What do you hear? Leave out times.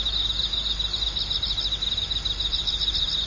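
Night insects, crickets among them, chirping in a grassy field.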